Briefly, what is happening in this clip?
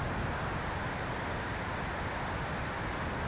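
Steady rushing airflow over the tail-mounted camera of an electric RC airplane in flight, an even noise without any clear tone from the motor.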